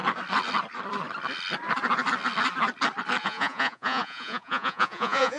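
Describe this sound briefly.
A flock of domestic Pekin and Rouen ducks quacking, many loud calls overlapping without a break.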